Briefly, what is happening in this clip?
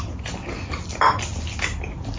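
Close-up eating sounds: wet chewing and lip smacking, with fingers squishing and mixing rice and chicken curry on a steel plate, in a string of short wet clicks.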